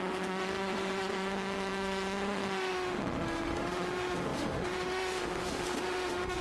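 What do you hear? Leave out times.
VW Golf GTI Mk2 rally car's engine running hard, heard from inside the cabin.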